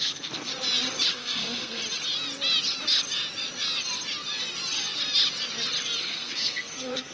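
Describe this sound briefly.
A flock of zebra finches calling: many short, high-pitched chirps overlapping without pause.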